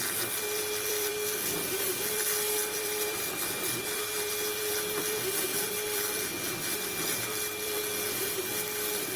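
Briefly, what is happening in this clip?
OpenBuilds C-beam CNC router engraving a foam board: the spindle gives a steady high whine over a hiss of cutting.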